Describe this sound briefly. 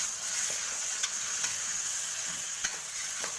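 Tomatoes, dates and freshly added jaggery sizzling in a little mustard oil in a metal wok as a spatula stirs them. A steady high hiss runs throughout, broken by scattered clicks and scrapes of the spatula against the pan. This is the stage where the jaggery is melting into the chutney.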